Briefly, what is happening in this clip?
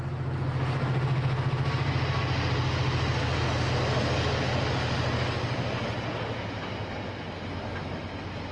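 KiwiRail freight train passing.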